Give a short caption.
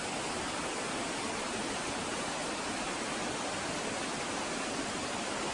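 Loud, steady rushing of a swollen glacial meltwater river, whitewater churning over boulders.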